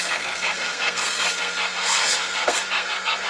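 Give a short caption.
Engine of a model steam launch running steadily on its test stand, with a rapid, even beat.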